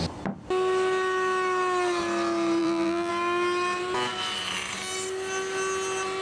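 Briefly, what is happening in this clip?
Table saw cutting an OSB panel, blade running steadily.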